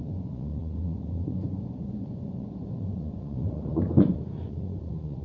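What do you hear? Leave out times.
Handling noise around a metal halogen floodlight housing: a steady low rumble.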